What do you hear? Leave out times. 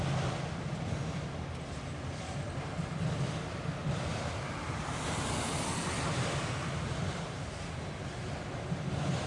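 Steady tyre, road and wind noise of a moving car heard from inside it.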